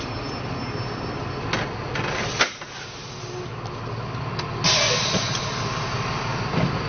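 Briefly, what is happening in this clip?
Thomas C2 school bus engine running steadily, heard from the driver's seat.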